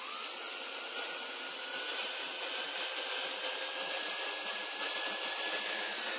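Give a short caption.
Homemade Arduino quadcopter's four motors and propellers spinning up with a rising whine and a rush of propeller noise.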